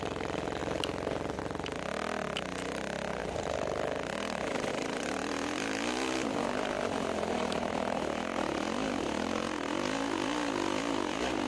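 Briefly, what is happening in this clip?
Polaris sport quad's single-cylinder four-stroke engine idling steadily.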